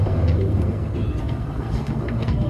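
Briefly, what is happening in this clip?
Scattered light clicks and small taps of wires and small parts being handled against the metal chassis of an opened car cassette stereo, over a faint low hum.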